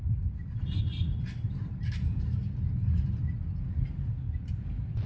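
Steady low outdoor rumble with a few faint, short high-pitched chirps about one to two seconds in.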